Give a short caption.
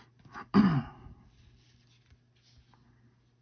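A man draws a breath.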